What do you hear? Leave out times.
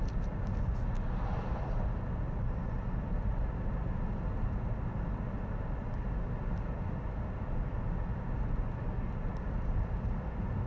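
Steady road and engine noise inside the cabin of a car driving along a highway, a continuous low rumble with no distinct events.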